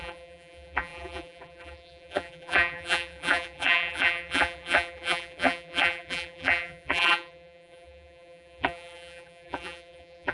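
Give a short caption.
Kitchen knife chopping fresh ginger on a wooden cutting board.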